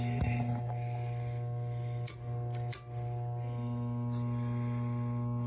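4-ton air handler's blower motor humming steadily but not starting: the motor is stalled, trying to start, and the capacitor is the suspect. Three sharp clicks come through, one about half a second in and two more around two and three seconds in.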